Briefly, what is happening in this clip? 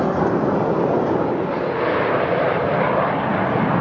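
Steady rushing jet noise from a formation of Snowbirds CT-114 Tutor jets, each with a single turbojet engine, flying overhead.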